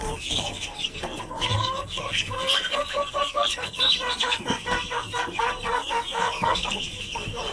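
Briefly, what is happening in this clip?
A brooder flock of four-week-old chicks peeping continuously in a dense chorus of high peeps, with lower, pulsed calls rising out of it now and then.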